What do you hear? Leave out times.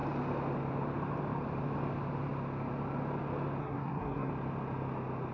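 Four-wheeler (ATV) engine running steadily while riding across grass.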